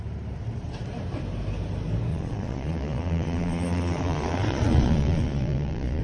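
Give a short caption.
Honda scooter's engine running under way, its pitch rising several times as the rider accelerates, with wind and road noise throughout.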